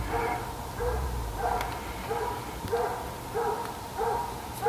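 Coyote hound barking steadily, about three barks every two seconds: a hound giving voice as it runs a coyote track.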